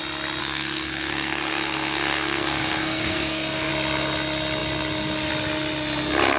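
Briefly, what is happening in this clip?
Electric Blade 700X RC helicopter flying 3D aerobatics: a steady whine from motor and rotor, with the pitch gliding up and down as it manoeuvres.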